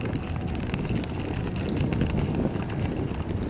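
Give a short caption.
Busy pedestrian street ambience with wind buffeting the microphone, a steady low rumble, and many light clicks and taps of footsteps and wheels on brick paving.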